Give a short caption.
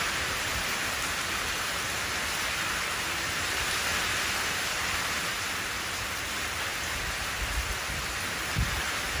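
Steady rain falling into a shallow puddle: an even patter and hiss of drops on water.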